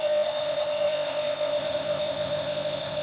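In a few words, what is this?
commentator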